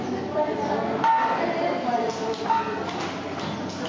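People talking indistinctly in a large hall, with a sharp click about a second in.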